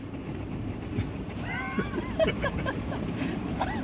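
Automatic car wash equipment working over the vehicle, heard from inside the cabin: a rushing, rumbling wash that grows louder, with a few short squeaks and knocks around the middle.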